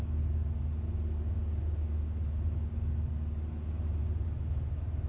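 Steady low rumble of a car's engine and tyres on the road, heard from inside the cabin, with a faint even hum over it.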